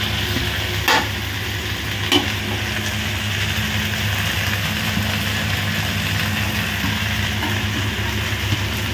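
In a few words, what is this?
frying food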